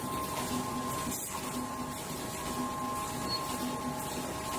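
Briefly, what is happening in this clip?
Automatic full-servo plastic cosmetic tube screen printing machine running: a steady whine over a low pulsing hum.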